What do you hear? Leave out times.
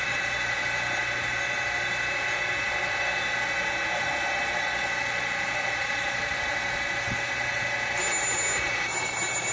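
Surface grinder running, its wheel grinding aluminum parallels held on a magnetic chuck.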